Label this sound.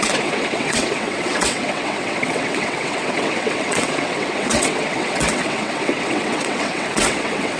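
digging tool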